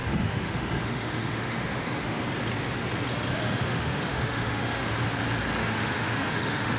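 Road traffic on a busy city street: a steady mix of car engines and tyre noise, growing a little louder near the end as a vehicle comes closer.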